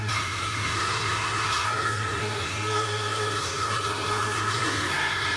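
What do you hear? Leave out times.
Co-Matic power feeder and the woodworking machine beneath it running with a steady electric hum.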